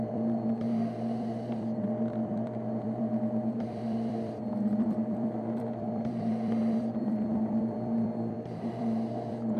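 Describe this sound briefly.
Shark upright vacuum cleaner running on carpet.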